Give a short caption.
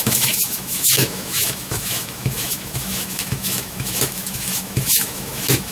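Small spatula scraping back and forth over the flesh side of vegetable-tanned leather, smoothing in Tokonole to lay down the nap.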